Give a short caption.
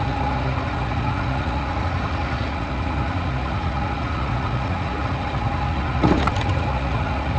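Motorboat engine running steadily, a constant drone.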